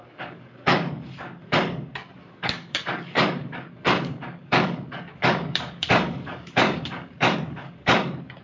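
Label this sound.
torque wrench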